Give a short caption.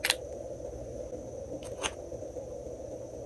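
Sparse, faint clicks and ticks from small polymer-clay flower slices being handled and dropped onto slime in a glass tray.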